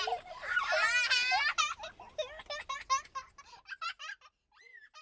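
A little girl and a woman laughing together: loud laughter at first, then a run of short laughs that grows sparser and quieter towards the end.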